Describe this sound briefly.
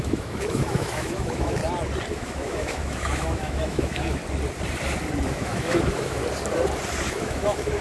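Wind buffeting the microphone over outdoor harbour ambience, with people talking in the background.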